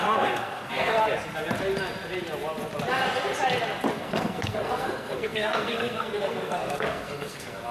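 Chatter of a group of young people talking over one another in a sports hall, with a few sharp knocks scattered through.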